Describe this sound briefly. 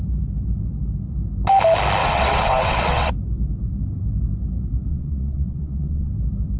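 Yaesu FT-60 handheld receiving AM airband while scanning.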